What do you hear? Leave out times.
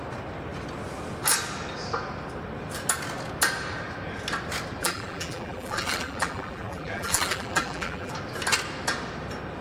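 Shrinker-stretcher jaws biting a strip of sheet metal again and again as it is fed through to bend a curve into it.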